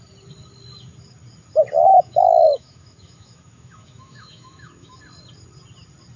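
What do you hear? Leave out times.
Spotted dove cooing.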